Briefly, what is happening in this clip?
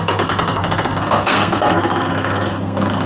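A small white plastic ball bouncing and skittering over a tiled floor as kittens bat it, heard as runs of quick light taps.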